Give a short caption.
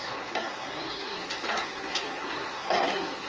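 Wacker Neuson EW100 wheeled excavator running steadily as it works its hydraulic arm.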